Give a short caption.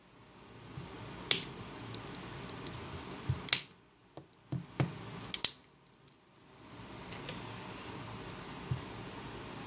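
Small sharp plastic clicks and taps as the LG Optimus 7 smartphone's side buttons and housing parts are handled and pressed together during reassembly, spread irregularly with a few louder snaps, over a steady low background.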